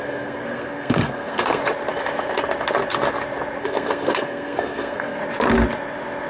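Packaging of a small bobblehead figure being opened and handled by hand: scattered light clicks, crinkles and rustles, with a louder knock about a second in and a thump near five and a half seconds in.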